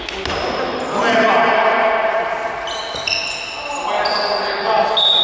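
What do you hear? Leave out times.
Echoing sports-hall sound of an indoor futsal game.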